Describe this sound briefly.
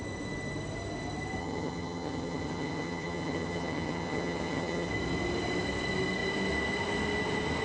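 Great Western Railway Class 387 electric multiple unit pulling away along the platform.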